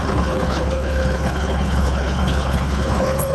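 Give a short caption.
The Cummins four-cylinder diesel engine of a 1993 Blaw-Knox PF410 tracked asphalt paver running while the paver drives on its tracks, with a steady whine over the engine.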